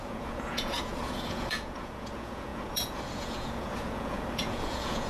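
Brass parts of an Optimus Svea 123R stove clinking as it is taken apart by hand: a few scattered, light metallic clicks while the top parts around the tulip are worked loose.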